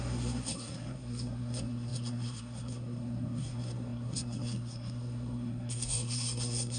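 Boat engine running steadily under irregular bursts of high, scratchy rasping, heaviest near the end.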